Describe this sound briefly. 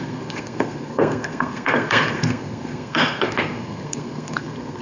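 Kitchen food-prep sounds: first light clicks and taps of a spoon against a small glass bowl as a seasoning sauce is mixed.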